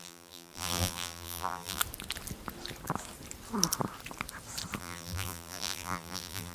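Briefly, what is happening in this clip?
A Maltese dog gnawing a chew stick held between its paws.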